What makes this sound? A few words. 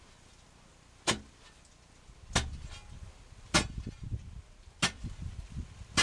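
digging tool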